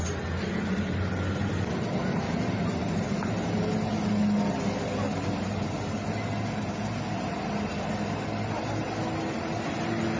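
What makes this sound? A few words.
hammer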